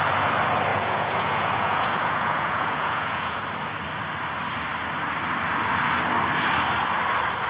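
Steady road traffic noise of cars passing on the roundabout's multi-lane road, with a vehicle's low engine hum strongest near the start. A few short bird chirps come through in the middle.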